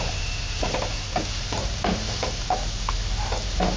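Sliced onions and garlic sizzling in butter in a nonstick wok while a wooden spatula stirs them, knocking and scraping against the pan in irregular taps; the loudest knock comes about two seconds in.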